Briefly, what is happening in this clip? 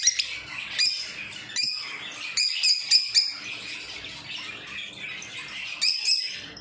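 Rosy-faced lovebirds chirping and squawking.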